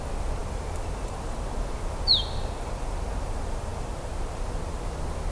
Nes Harim, Israel - Lazy spring noon time - sunny, wind comes and goes, some birds and insects active
Lazy spring noon time at a vineyard hidden between the mountains - its sunny and hot, wind comes and goes, some birds and insects are active. it seems like the world was resting for a moment. Recorded with Roland R-05.
9 April 2022, 12:49